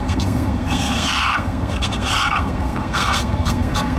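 Felt-tip marker stroking on paper, in three short spells of scratching strokes, the loudest about a second in.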